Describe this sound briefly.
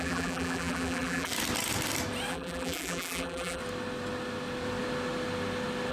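A workshop machine's steady motor drone with a hum.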